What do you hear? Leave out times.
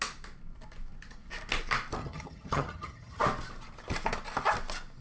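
Plastic shrink wrap on a sealed trading-card box being slit with a small handheld cutter and peeled off, crinkling and tearing in several stretches, with light clicks and knocks as the box is handled and turned.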